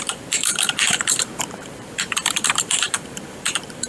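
Typing on a computer keyboard: quick irregular runs of key clicks, with a short pause a little before halfway.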